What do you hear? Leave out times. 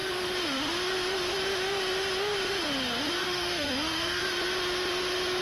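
SH PT21-P3 3.48 cc nitro glow engine of a 1/8 RC buggy running at high, near-steady revs, its pitch dropping briefly and climbing again many times as the throttle is eased and reapplied.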